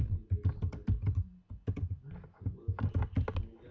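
Typing on a computer keyboard: quick runs of keystroke clicks with a short pause about halfway through.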